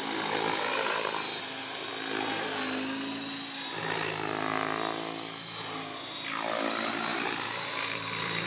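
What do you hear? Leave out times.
Logo 800 electric radio-controlled helicopter flying 3D aerobatics: a steady high-pitched whine from the drive, over rotor-blade whooshing that keeps swelling and fading as the helicopter manoeuvres.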